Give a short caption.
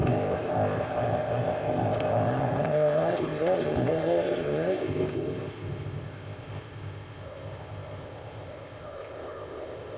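Snowmobile engine revving up and down as the sled runs over snow drifts, its pitch rising and falling over and over.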